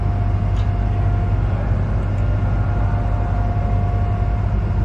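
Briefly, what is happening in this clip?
Steady machinery noise inside a ship's machinery space: a loud, deep hum with a thin steady whine above it that fades in and out, and a few faint ticks.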